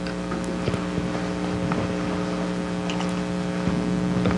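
Steady electrical hum with faint hiss and a few faint ticks.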